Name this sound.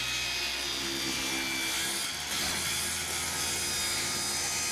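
circular saw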